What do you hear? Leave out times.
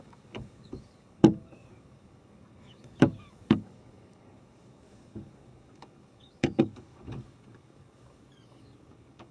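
Sharp knocks on the car's hood and windshield, heard from inside the car, as gulls peck and step just outside the glass.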